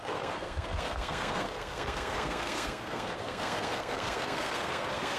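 Plastic tarp rustling and crinkling in irregular surges as it is pulled and spread over a wooden pole frame.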